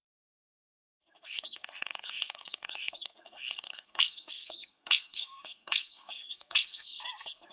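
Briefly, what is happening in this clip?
Baby chicks peeping.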